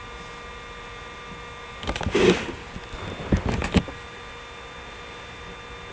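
Steady electrical hum with faint high steady tones in it. About two seconds in comes a brief rustle, then a few sharp computer-mouse clicks between about three and a half and four seconds in.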